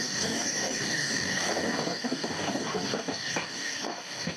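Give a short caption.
Narrow-gauge steam locomotive 'Talyllyn' moving slowly at close range, with a steady hiss of steam.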